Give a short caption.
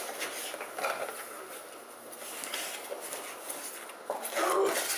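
Cardboard product box and its white packaging insert being handled and opened: irregular clicks, knocks and scraping rustles.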